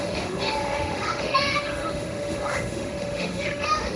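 Young children calling out and squealing in high-pitched voices as they play and jump in an inflatable bounce house, over a steady hum.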